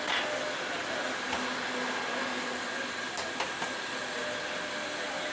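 Steady fan-like mechanical hum of a roadside food stall, with a few sharp knocks on top: a loud one right at the start and three in quick succession around the middle.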